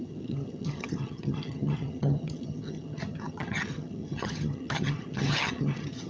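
A metal spoon stirring and scraping moist instant mashed potato in a plastic bowl: irregular crunchy, squishy scrapes, busier in the second half, with one sharp knock about two seconds in.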